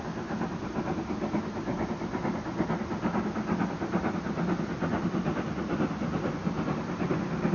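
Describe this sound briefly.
A train on a heritage railway line approaching, its rhythmic running sound growing steadily louder.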